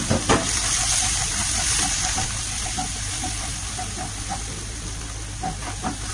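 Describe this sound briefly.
Ground spice paste frying in hot oil in a wok.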